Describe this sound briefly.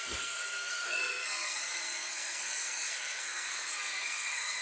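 Electric circular saw ripping lengthwise through a wooden board, running steadily under load with a high whine that wavers a little in pitch.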